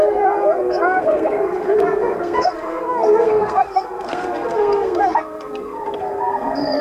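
A wolf pack howling in chorus: several overlapping long calls at different pitches, gliding up and down.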